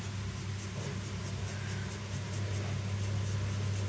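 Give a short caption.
Wooden graphite pencil scratching across paper in repeated shading strokes, over a steady low hum.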